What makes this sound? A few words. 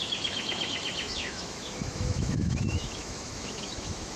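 bird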